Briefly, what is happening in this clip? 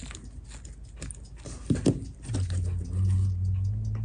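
Small metal clicks and scrapes of steel tweezers working in an open Seiko 6309 watch case and movement, with a few louder clicks.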